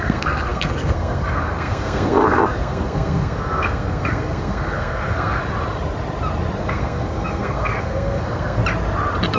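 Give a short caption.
Farm animal calls.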